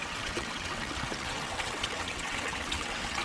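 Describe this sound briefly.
Steady rush and trickle of a shallow creek's running water.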